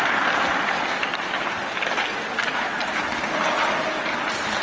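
Ice hockey rink sound during play: a steady noise of skates scraping and carving on the ice, with a few sharp clicks of sticks on the puck.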